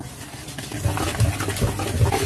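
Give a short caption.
Cake batter being mixed in a plastic bowl.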